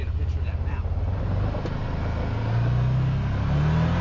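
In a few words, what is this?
UTV engine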